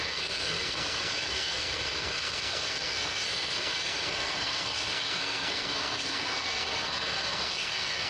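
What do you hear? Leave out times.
Freight train of tank cars rolling past close by: a steady, loud rumble and rattle of steel wheels on the rails, with thin high ringing tones over the top.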